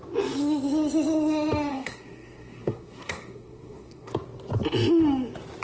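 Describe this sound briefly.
A child's drawn-out, wavering laugh.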